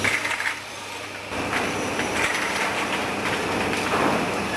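Rotary bottle washing, filling and capping machine running, a steady mechanical clatter. It drops a little about half a second in and picks up again at about a second and a half.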